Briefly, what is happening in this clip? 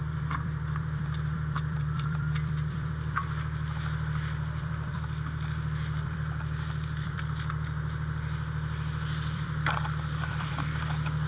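Fire engine's diesel running steadily with a low drone, under scattered metallic clicks and scrapes from hydrant and hose gear being handled.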